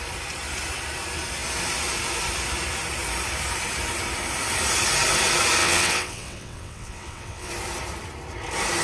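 Water from a garden hose nozzle running into an aluminium foil pan, a steady splashing rush. The flow eases off about six seconds in and picks up again just before the end.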